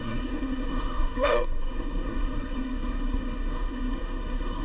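Bus engine running steadily, with one short vehicle-horn toot about one and a half seconds in.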